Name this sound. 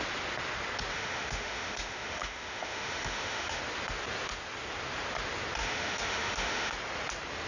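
hatchet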